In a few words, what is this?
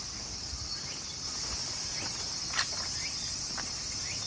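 insects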